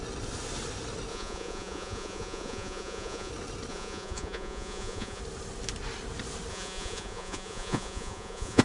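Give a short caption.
Metal clinks and knocks as a steel thermos and cups are handled.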